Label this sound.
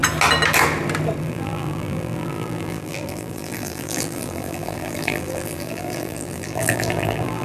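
pouring liquid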